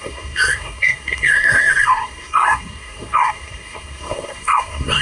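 Newborn Elo puppies whimpering and squeaking: a high, wavering whine about a second in, then several short squeals that slide down in pitch.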